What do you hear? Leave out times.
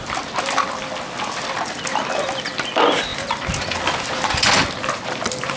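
A pack of Siberian huskies feeding on kibble, with a few short, sharp yelps or snaps among them.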